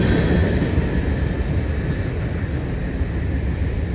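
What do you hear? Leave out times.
Freight cars of a CSX manifest train rolling past at about 36 mph, steel wheels running steadily over the rails.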